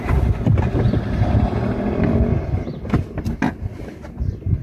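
Handling noise of plastic interior trim and tools being worked: a few sharp knocks and clicks over a low rumbling, the loudest knock just under a second in and a quick pair of clicks around three and a half seconds.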